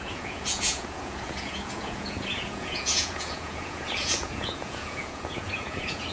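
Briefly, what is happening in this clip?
Small birds chirping: scattered short, high chirps, a few of them louder, over a faint steady low hum.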